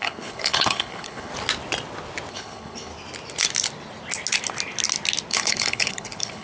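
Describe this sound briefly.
Plastic packaging crinkling and rustling as a small cardboard box and wires are handled, with many short clicks.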